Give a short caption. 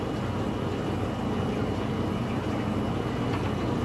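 Steady hum and rush of a reef tank's circulation pumps and moving water, with a faint splash or two from a hand working in the tank.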